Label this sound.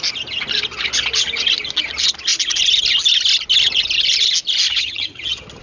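parakeet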